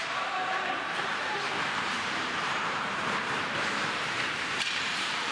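Ice hockey play heard from rinkside: skate blades scraping across the ice in a steady hiss, with a sharp clack from a stick or the puck about four and a half seconds in, and faint shouting in the arena.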